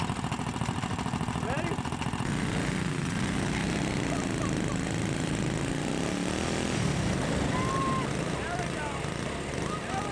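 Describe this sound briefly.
Small single-cylinder off-road go-kart engines running hard against each other in a tug of war on a tow strap, rear tires spinning in sand.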